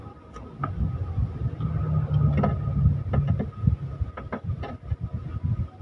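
Scattered sharp metallic clicks and clinks of a wrench being worked on the bolts of a cylinder head during teardown, several close together in the second half, over a low rumble in the middle.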